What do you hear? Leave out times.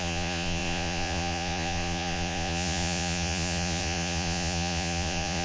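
Indian Railways ALCO-type diesel locomotive engine running loud and steady at a standstill, with a continuous high whine over the rumble.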